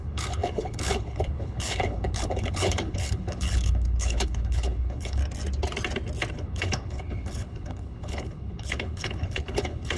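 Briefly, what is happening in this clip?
Ratchet clicking in quick runs as a socket on a long extension backs bolts out.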